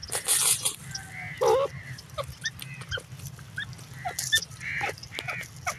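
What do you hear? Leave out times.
Grey francolin giving soft short calls in quick runs of three to five notes, with scattered clicks of pecking in the soil.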